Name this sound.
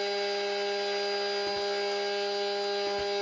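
electric motor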